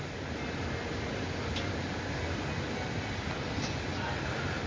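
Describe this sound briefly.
Steady city street noise: road traffic running past as an even rumble and hiss with no distinct events.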